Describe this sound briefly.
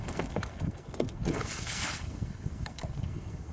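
Wind buffeting the microphone over choppy sea water sloshing against a small boat's hull.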